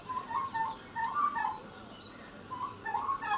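A flock of domestic turkeys calling with many short, quiet chirping calls, with a lull in the middle and more calls again near the end.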